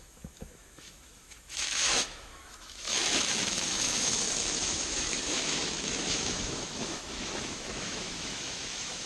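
A strip of glue-down commercial carpet being ripped up off a concrete floor: a short tear about one and a half seconds in, then a long continuous rip from about three seconds in until near the end. A few knocks come at the very start.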